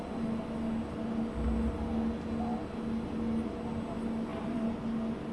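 Steady mechanical hum and rumble, with a low tone pulsing on and off about one and a half times a second and a brief deeper rumble about a second in.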